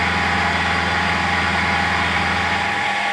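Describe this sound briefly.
Mini milling machine running.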